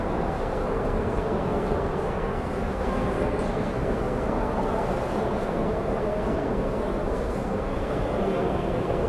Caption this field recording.
the announcements in the great hall of Gare du Nord are difcult to understand because of the heavy echoing space. (Sony PCM D50, DPA4060)